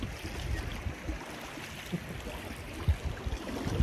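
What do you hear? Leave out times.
Wind buffeting the phone's microphone in uneven gusts, over a steady wash of lake water on the rocky shore.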